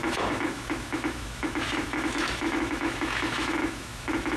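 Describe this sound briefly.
Geiger counter clicking rapidly and irregularly as its tube picks up beta radiation from a strontium-90 source 6 cm away.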